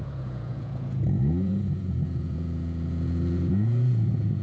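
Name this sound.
car exhaust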